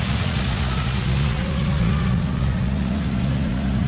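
Citroën Traction Avant driving slowly through a shallow ford, its engine running at a steady low note while the tyres throw up splashing water.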